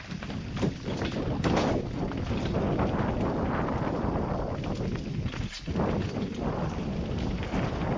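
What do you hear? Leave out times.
Mountain bike ridden fast down a rocky trail, heard from a helmet camera: steady wind rush on the microphone over the tyres rolling across rock and loose stones, with scattered sharp knocks and rattles from the bike taking the hits.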